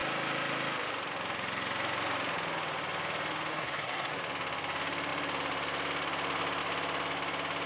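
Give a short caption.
Predator 420cc single-cylinder four-stroke engine being pull-started: a few clicks from the recoil.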